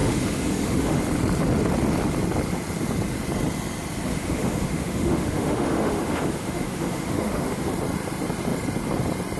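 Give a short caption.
Motorcycle riding at highway speed: a steady rush of wind over the microphone mixed with the engine's drone.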